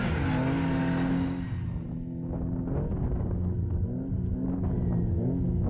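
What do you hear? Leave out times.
Snowmobile engine running along the trail, its pitch rising and dipping with the throttle.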